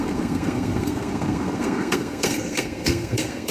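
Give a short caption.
Hammer driving nails into wooden concrete shuttering boards.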